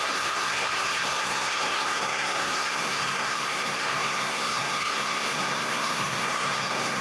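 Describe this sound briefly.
Model train running on the layout's track: a steady whir of the small electric locomotive motor and the wheels of a rake of tank wagons rolling over the rails.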